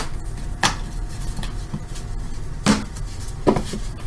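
Trading cards being handled and flipped through in the hands: four sharp clicks of card against card, spaced irregularly, with a faint steady hum underneath.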